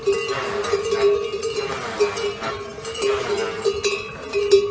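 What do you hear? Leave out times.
Bells on a train of loaded pack yaks ringing steadily and clanking many times as the animals walk past.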